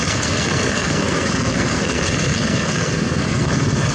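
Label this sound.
excavator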